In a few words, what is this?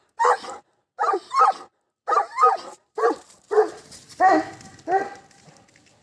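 dog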